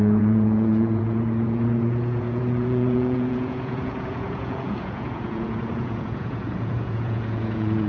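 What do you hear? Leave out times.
A machine hum, an engine or motor, with a low pitch that slowly rises.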